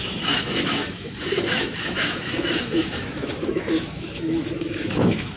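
Domestic pigeons cooing in low, pulsing notes, with two short thumps near the end that are the loudest sounds.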